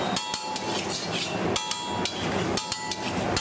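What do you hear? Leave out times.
Metal spatula clanking and scraping on a flat steel griddle.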